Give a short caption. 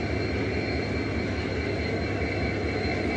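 WDP4B diesel-electric locomotive running as it moves slowly past at close range: a steady, heavy low engine rumble with a high whine held over it throughout.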